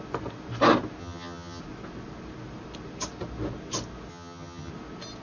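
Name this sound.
brushless motor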